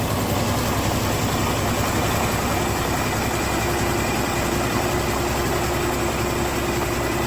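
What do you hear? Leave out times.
Cummins heavy-truck diesel engine idling steadily, a constant low hum with a held mid-pitched drone.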